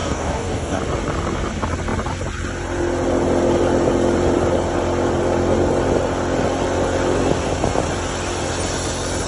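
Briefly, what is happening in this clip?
Vehicle engine running under way, with wind buffeting the microphone.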